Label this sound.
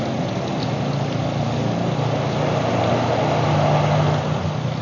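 motor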